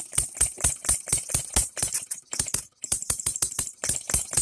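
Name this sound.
model engine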